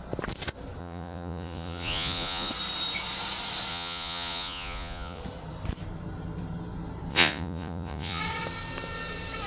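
Metro-North M7 railcar toilet's flush cycle: a few clicks, then a motor whine that spins up, runs steadily for a couple of seconds and winds down. About 7.3 seconds in there is a loud sharp knock, followed by a second whine that drops in pitch as the bowl rinse finishes.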